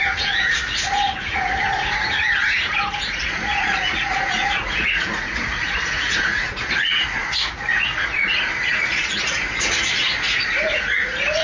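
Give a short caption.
Caged birds chirping.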